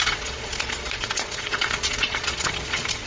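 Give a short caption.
An egg frying in hot oil in a nonstick pan.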